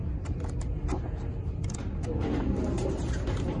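Pages of a book being turned by hand: faint rustles and light ticks over a low steady background hum.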